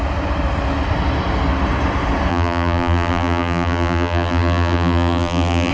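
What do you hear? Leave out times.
Freight train hauled by a KZ8A electric locomotive running past.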